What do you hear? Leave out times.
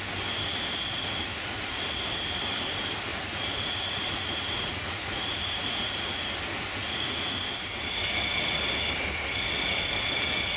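Forest insect chorus: a steady hiss with thin, high, steady insect trills.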